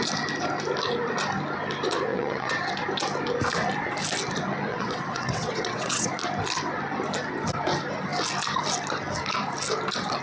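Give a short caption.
A person chewing a mouthful of fish biryani, with many quick wet mouth clicks and smacks, while fingers work through the rice.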